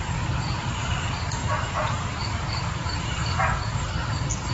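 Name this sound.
insect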